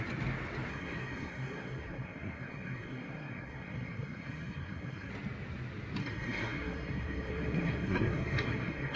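Car driving, heard from inside the cabin: a steady low rumble of engine and tyre noise that grows a little louder in the last few seconds, with one sharp click near the end.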